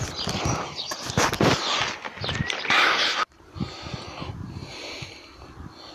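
Handling noise: a phone's microphone rubbing and knocking against a jacket, with a few sharp knocks, before the sound cuts out abruptly about three and a half seconds in. After that only faint outdoor background remains.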